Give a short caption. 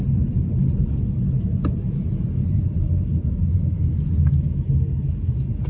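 Steady low road rumble of a moving car.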